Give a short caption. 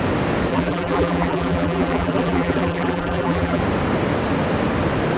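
Steady rush of river water running over shallow rapids, an even noise throughout.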